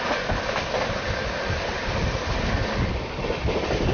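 Indian passenger express train running at speed, heard from its open coach door: a loud steady rumble and rush with wheels clacking over rail joints. A train on the adjacent track passes close alongside.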